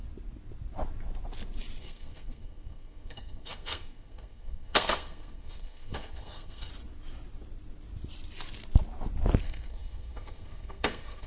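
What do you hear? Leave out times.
Irregular plastic clicks, knocks and scraping as a gloved hand slides paper feed rollers off and onto their shafts in a laser printer's paper feed.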